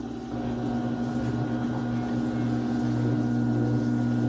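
Electric pottery wheel's motor running with a steady hum, growing louder about half a second in.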